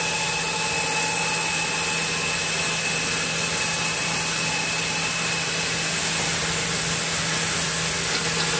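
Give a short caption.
Sawmill log band saw running steadily as the carriage feeds a camphor log through the blade, sawing off a thick slab.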